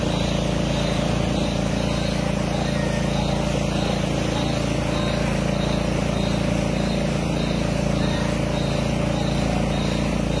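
Small boat engine running steadily at a constant pitch, over a steady rushing noise.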